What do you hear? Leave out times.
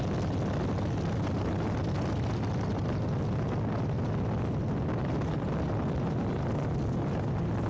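Motorcycle engine running steadily at cruising speed, loud, with wind rushing over the microphone on the moving bike.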